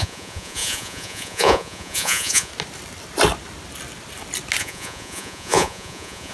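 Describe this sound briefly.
Sticky chocolate-coloured slime being pulled, pressed and stretched by hand, giving scattered wet pops, clicks and tearing sounds.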